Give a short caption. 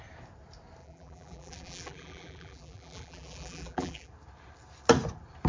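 Kitchen knife slicing raw venison into steaks on a wooden butcher's block, heard faintly. Scattered sharp taps come as the blade meets the board, with soft rubbing of the knife through the meat between them.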